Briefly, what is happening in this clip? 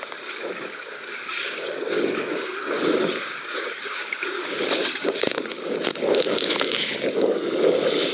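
Underwater recording: muffled rushing and gurgling water around a submerged camera as the swimmer moves, with scattered sharp clicks.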